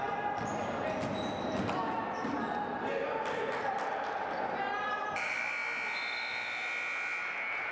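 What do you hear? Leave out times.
Basketball bouncing on a hardwood gym floor and sneakers squeaking, amid spectators' indistinct chatter echoing in the gym.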